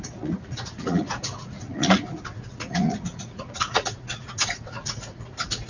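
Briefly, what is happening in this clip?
Laptop keyboards being typed on.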